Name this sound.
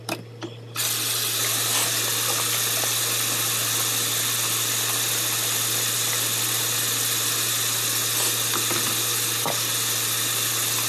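water tap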